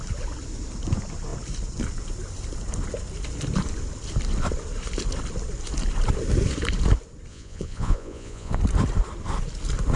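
Rumbling handling and wind noise on a body-worn camera, with irregular knocks and rustles as the angler moves along the bank with a bent rod, over the steady rush of a shallow rocky stream. There is a short lull about seven seconds in.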